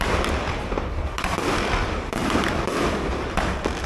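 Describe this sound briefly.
Aerial fireworks display: shells bursting one after another in a steady run of bangs and crackles.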